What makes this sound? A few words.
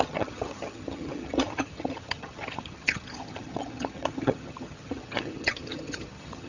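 chewing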